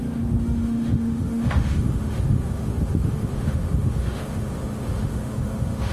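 A small electric motor in the car, switched from its toggle-switch panel, hums steadily and cuts off with a click about one and a half seconds in. After it, a low, uneven rumble with a few faint clicks.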